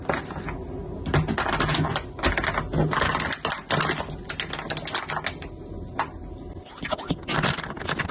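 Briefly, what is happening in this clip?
Zip-lock sous vide bag being handled and sealed: crinkling plastic and many rapid small clicks as the zipper is pressed shut with a slider clip.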